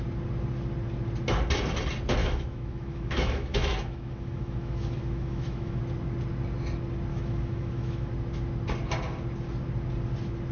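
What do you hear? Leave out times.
Liebherr 914 Compact wheeled excavator running steadily at working speed, with a few short, harsher bursts of work noise over the engine.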